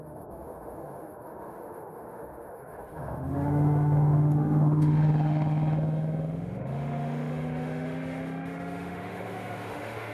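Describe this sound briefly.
Ford F-150 SVT Raptor rally-raid pickup's V8 engine as the truck approaches, passes close by and accelerates away.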